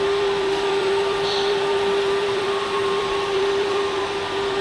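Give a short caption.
Electric hydraulic pump of a radio-controlled Liebherr 956 crawler excavator model whining steadily, with a fainter higher tone that wavers as the arm and slew are worked.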